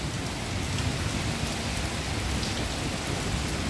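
Steady rain falling on leaves and a wet paved yard.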